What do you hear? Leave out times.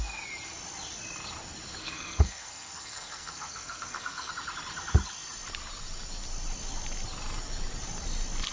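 Wild birds chirping and trilling in short, repeated calls over a steady high-pitched drone.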